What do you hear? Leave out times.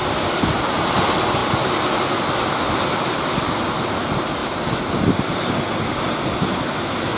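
Surf washing and breaking, with wind buffeting the microphone.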